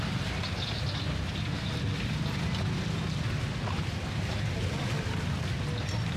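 Fish cakes deep-frying in pans of hot oil: a steady sizzle with scattered small crackles.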